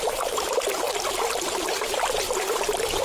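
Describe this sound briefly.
Water running in a steady, continuous stream, a splashing hiss.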